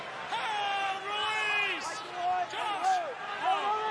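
Several men shouting short calls, one after another, over a steady hum of crowd noise at a rugby league ground.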